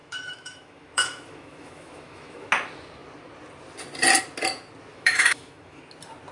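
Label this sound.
spoon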